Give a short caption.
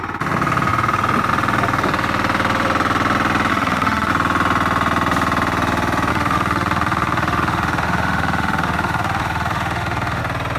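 Super Kama 14 HP engine on a turtle-type paddy tiller running steadily while it works through deep rice-paddy mud.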